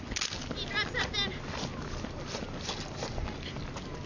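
Runners' footfalls on an asphalt road as they pass close by, after one sharp crack about half a second in and a few brief high-pitched chirpy sounds.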